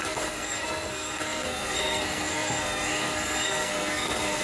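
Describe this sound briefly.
Electric hand mixer running steadily, its beaters whisking cheesecake batter of cream cheese, eggs and flour in a bowl.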